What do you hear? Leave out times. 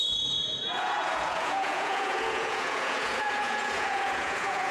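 Basketball game in a sports hall: a ball bounces on the hardwood floor among the echoing shouts and calls of players and spectators.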